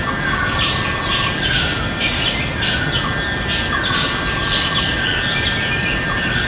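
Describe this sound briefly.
Tropical forest ambience: insects keep up a steady high-pitched drone.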